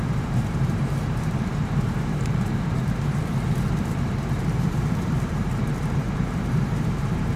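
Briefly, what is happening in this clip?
Steady low rumble of a Boeing 777-200's engines and airflow heard inside the passenger cabin.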